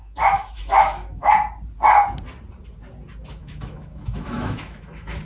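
A pet dog barking five times in quick succession, about half a second apart, then falling quiet.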